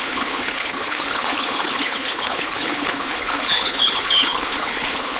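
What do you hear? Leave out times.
Ducklings peeping.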